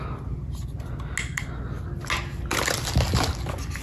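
Cardboard packaging and plastic doorbell parts being handled and set down, light rustling broken by a few sharp clicks and taps in the middle of the stretch.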